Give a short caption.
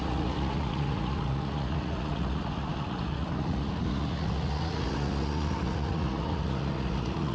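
Motor vehicle engines running steadily, their pitch rising and falling now and then, over the rush of a small stream's cascade.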